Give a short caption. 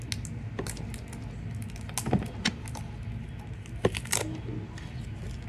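Scattered light clicks and taps of plastic bottles and packaging being handled and arranged in a small plastic tub.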